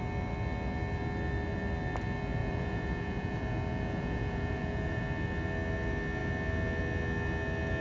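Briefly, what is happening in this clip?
Steady cabin noise of an Airbus A321 in flight, heard from inside the cabin: a constant low roar with several steady whining tones above it.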